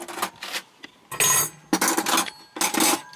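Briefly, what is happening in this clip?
Kitchenware clattering: dishes, pots and cutlery knocking and clinking together in a quick, irregular run, some strikes ringing briefly.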